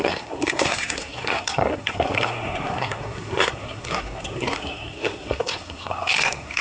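Crisp panipuri (golgappa) shells being bitten and chewed, a run of irregular crunches.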